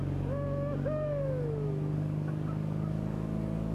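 Tow boat's engine running at a steady pitch under load, with the rush of water spray from a barefoot water skier landing and being pulled along. About half a second in, a short two-part whoop rises over it, the second part falling in pitch.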